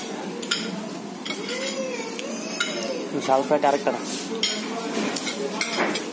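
Metal spoons and forks clinking and scraping on ceramic plates as several people eat, over background chatter of voices.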